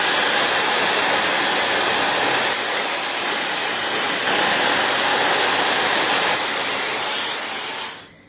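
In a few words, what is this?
hair dryer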